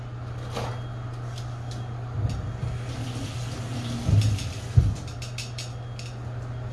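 Kitchen handling sounds over a steady low hum: a short rush of water-like hiss, two knocks about half way through, then a quick run of metal clicks near the end, like kitchen tongs being snapped together.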